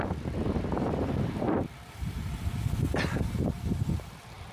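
Wind rumbling on the microphone of a camera carried on a moving road bike, with road noise and a few louder rushing gusts.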